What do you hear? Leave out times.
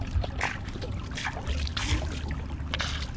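Water splashing and dripping in rocky shallows as a squid is lifted out of the water by hand, with irregular splashes throughout and a steady low rumble underneath.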